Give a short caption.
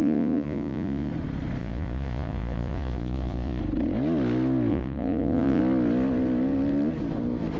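Motocross dirt bike engine revving, its pitch rising and falling over and over as the throttle is worked, with a steady low rumble underneath.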